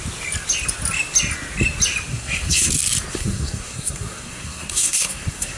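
Leafy greens being sliced on an upright curved kitchen blade, with crisp rustling cuts and light knocks of the stalks against the blade and board. A bird chirps in a quick series of short notes about half a second in.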